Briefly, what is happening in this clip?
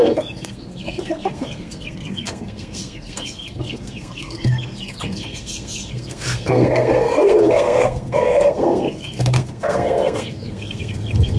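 Rooster and hens clucking as they feed.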